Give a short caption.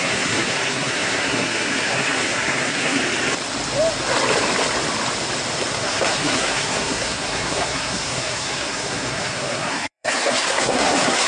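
Shallow rocky stream running with a steady wash of water, and water splashing as feet wade through it and hands grope in it.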